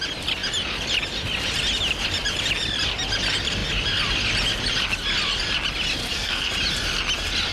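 Many terns calling in a breeding colony: a dense, continuous chatter of short, overlapping high-pitched calls.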